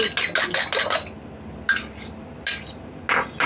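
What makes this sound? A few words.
fork and bowl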